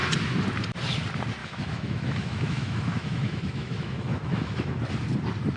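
A landed ray gives a short breathy hissing cry, 'fan…', at the start, with a fainter one about a second later, over a steady rumble of wind on the microphone.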